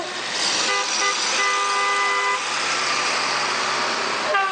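Plastic stadium horn (vuvuzela-type) blown in long held blasts. One blast ends just after the start, another sounds from about one to two and a half seconds in, and a third begins near the end, over steady street and crowd noise.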